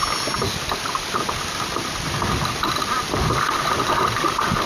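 Water slapping and lapping against a fishing kayak's hull, with many small irregular clicks and knocks.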